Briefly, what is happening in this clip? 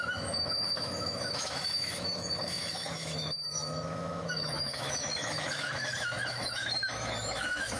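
Caterpillar D6 crawler bulldozer ripping sandstone: its diesel engine runs under heavy load, the pitch rising and falling, while the steel tracks squeal and clank.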